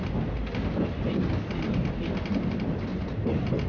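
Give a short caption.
Running noise inside an old train passenger coach: a steady rumble of wheels on rails with scattered rattles and clicks.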